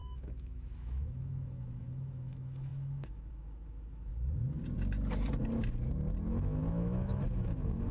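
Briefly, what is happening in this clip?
Audi RS4 B7's 4.2-litre FSI V8 idling, its revs raised and held briefly.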